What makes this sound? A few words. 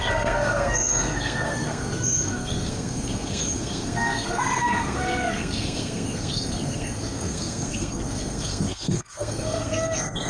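rooster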